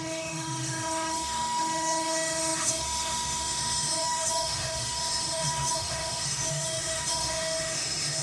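Stone CNC router spindle running with a steady whine of several pitches while its bit cuts into a stone slab under a water coolant spray, with a noisy hiss of cutting and spray that grows stronger about a second in.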